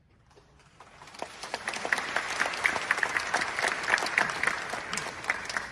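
Audience applauding: clapping starts about half a second in, builds quickly, holds, then dies away near the end.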